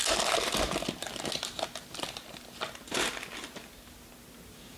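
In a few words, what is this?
card pack wrapper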